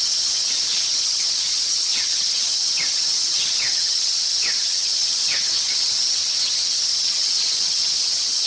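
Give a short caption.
Forest ambience: a steady high insect drone with clusters of a small bird's short chirps and trills.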